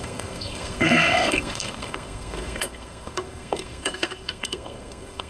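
An adjustable wrench clicking and tapping against a brass fitting on a cast air-brake relay valve body as it is set on and turned. The sharp metal ticks are scattered, with several in quick succession between about two and a half and four and a half seconds in, and one brief rustling burst comes about half a second in.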